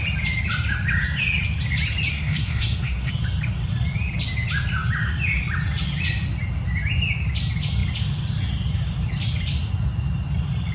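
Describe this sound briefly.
Birds chirping: many short, overlapping calls and quick pitch glides over a steady low rumble.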